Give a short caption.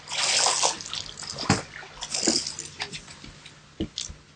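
A hooked fish splashing at the surface beside the boat as it is reeled in and swung aboard, with a couple of sharp knocks on the boat.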